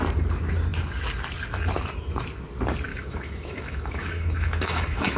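Water poured from a plastic bucket onto the soil of a potted tree, a faint splashing and trickling with a few sharper splashes near the end.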